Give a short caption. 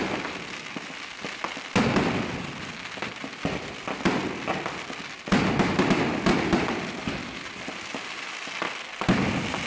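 Mascletà: rapid volleys of loud firecracker bangs from a daytime pyrotechnic display.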